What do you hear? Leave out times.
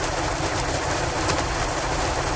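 Steady winter-storm ambience: an even rush of wind and blowing snow, with a few faint clicks.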